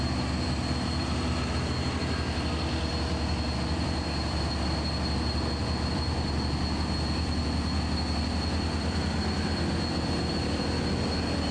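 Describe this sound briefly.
Hino 500 dump truck's diesel engine labouring in a low gear as the truck creeps up a steep hill, a steady low drone with a steady high whine above it.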